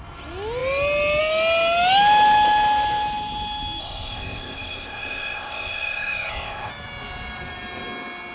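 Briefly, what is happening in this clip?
Radio-controlled model biplane flying.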